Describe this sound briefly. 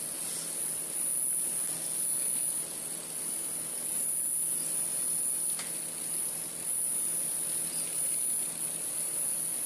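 Small battery-powered toy ladybug buzzing with a steady high-pitched whine as it crawls over floor tiles.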